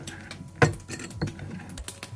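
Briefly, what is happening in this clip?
Quick, irregular clicks and knocks of kitchen utensils at work: a knife on a wooden cutting board and a utensil against a frying pan.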